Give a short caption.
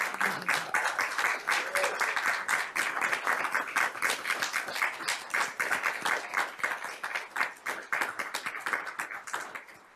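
Audience applauding.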